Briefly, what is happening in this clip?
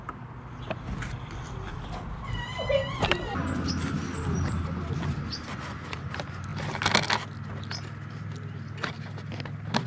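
Clicks, knocks and rustles of gloved hands handling the plastic air filter housing and intake hose in an engine bay, over a steady low hum.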